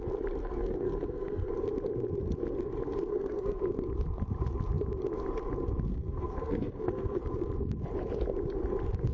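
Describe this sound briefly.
Water lapping and splashing at the surface with a few small knocks.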